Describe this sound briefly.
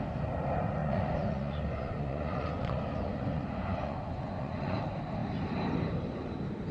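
Airbus A320-family jet airliner on final approach.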